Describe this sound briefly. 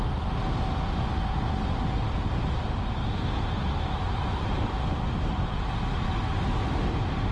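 Wind rushing over the microphone and tyre noise from an electric motorcycle riding at speed on a paved road. A faint, steady whine from the electric motor sits under the noise.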